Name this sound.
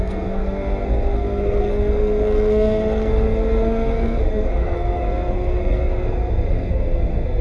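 car engine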